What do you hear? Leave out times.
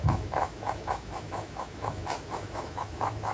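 Rabbit chewing a piece of carrot.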